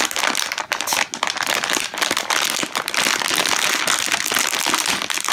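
Foil blind-bag packaging crinkling as hands squeeze and work it open: a dense, irregular run of crackles throughout.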